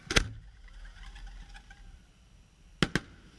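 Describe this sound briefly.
Aerial firework shells bursting.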